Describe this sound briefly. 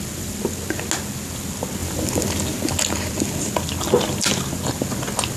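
Close-miked eating: people biting and chewing grilled chicken, with scattered sharp wet mouth clicks and smacks.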